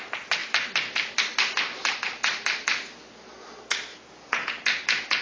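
Chalk tapping on a blackboard while writing: a run of quick sharp clicks, about four a second, with a pause of about a second just past the middle.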